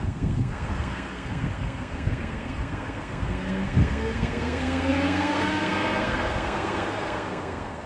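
Motor vehicle engine running, then speeding up with its pitch rising for a few seconds before fading away. A single sharp knock comes about three and a half seconds in.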